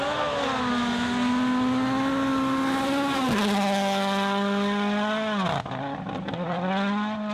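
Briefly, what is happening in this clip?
Toyota Yaris WRC rally car's 1.6-litre turbocharged four-cylinder engine at high revs, passing at speed on a loose gravel road. The revs drop and climb again many times as it shifts gear and lifts for corners, with tyres and gravel hissing underneath.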